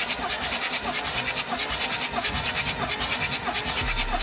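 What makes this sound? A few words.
diesel engine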